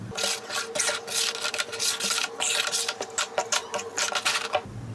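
A rapid, irregular run of clicks and light rubbing of hard objects over a faint steady hum, lasting about four seconds and cutting off abruptly.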